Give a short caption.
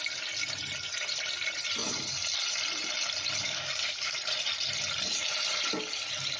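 Ivy gourds sizzling in hot oil in an aluminium pressure cooker on the stove, a steady hiss, with a few soft knocks as they are handled in the pot.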